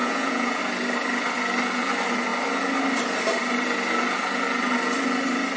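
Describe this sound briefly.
Electric gear-motor drive of a stainless steel porridge mixer (a 1/4 HP single-phase motor through a 1:60 worm gearbox) running steadily and turning the stirring paddle in the pot, a continuous machine hum.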